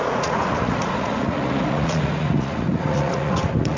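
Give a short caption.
A car driving past on the street: a swell of tyre and road noise.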